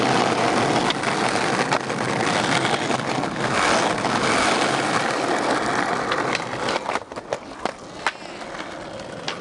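Skateboard wheels rolling over rough tarmac, a steady rolling rumble. After about seven seconds it gives way to scattered clacks and knocks of the board, with a loud crack near the end.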